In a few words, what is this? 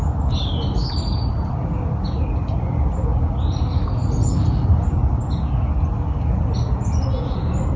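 songbird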